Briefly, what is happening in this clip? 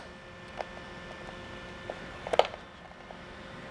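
Scattered sharp clicks and light taps from a 4 mm Allen key working the bolts of plastic Shimano SPD-SL road cleats and the loosened cleat being handled on the shoe sole, over a faint steady hum.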